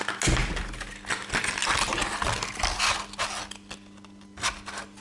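Clear plastic blister pack of a fishing lure being handled and pried open by hand: crinkling and crackling with many small clicks, a sharp snap about half a second in, then sparser and quieter after about three seconds.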